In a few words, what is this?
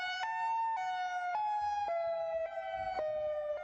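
tornado siren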